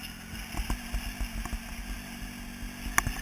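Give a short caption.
Motorcycle engine running at modest speed on a loose gravel track, its pitch slowly rising and falling, with frequent sharp knocks and clatter from the rough ride over a heavy low rumble.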